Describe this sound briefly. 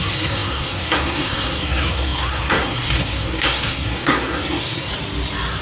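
Calamari rings frying in hot oil in a frying pan, a steady sizzle, while metal tongs click and scrape against the pan and a wire strainer as the rings are lifted out.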